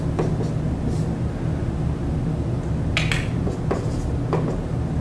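Marker writing on a whiteboard: a few short squeaks and taps from the strokes, the clearest about three seconds in, over a steady low hum.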